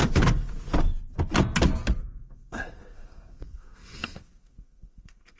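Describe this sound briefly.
Knocks, thunks and clicks of things being handled and set down inside a camper van.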